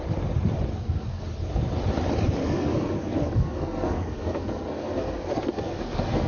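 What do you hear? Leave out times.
Snowboard scraping and chattering over icy, hard-packed snow on a continuous run, a rushing noise that swells and eases with the turns. Wind buffets the microphone with a low rumble throughout.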